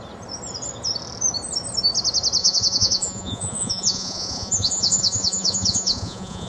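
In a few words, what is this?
bird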